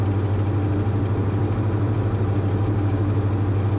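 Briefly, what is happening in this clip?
Cabin drone of a Diamond DA42-VI's twin Austro AE300 turbo-diesel engines and propellers in steady cruise power, a constant low hum with steady tones above it.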